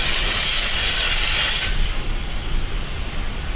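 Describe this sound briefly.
Wind rumbling on the microphone at an open waterfront.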